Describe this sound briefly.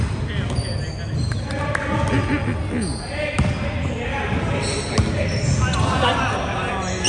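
Basketball dribbled and bouncing on a wooden gym floor in a game, with players' voices calling out, echoing in a large hall.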